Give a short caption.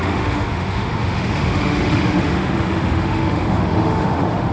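A Yamaha golf cart running and driving across gravel, with a steady low hum and the crunch of tyres on the stones.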